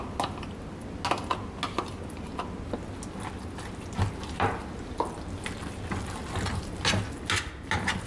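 Metal spoon scraping cooking cream out of a plastic tub and stirring it into cooked rice in a metal sauté pan: irregular soft scrapes and taps, with a few sharper clinks about halfway through and near the end.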